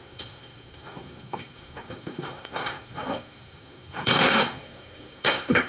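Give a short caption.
Whole spices frying in hot oil and ghee in an aluminium pressure cooker, heard as scattered small ticks and clicks.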